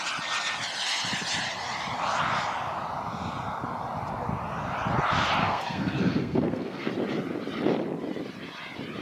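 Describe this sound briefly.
Wren 54 model turbojet of a radio-controlled Boomerang Nano jet running in flight.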